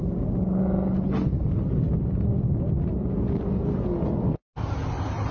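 Steady road and wind noise with a low engine hum from a vehicle travelling at highway speed. It cuts off abruptly about four and a half seconds in, and a hissing roadside traffic noise takes over.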